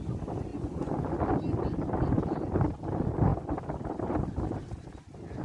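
Wind buffeting the microphone in irregular gusts, with muffled voices underneath.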